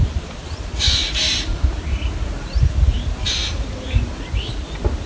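A bird calling: two calls in quick succession about a second in and another about halfway through, with faint chirps from small birds and a low rumble underneath.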